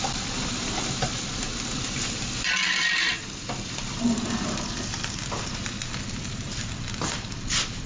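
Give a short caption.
Kitchen sounds: a steady sizzling hiss of food frying.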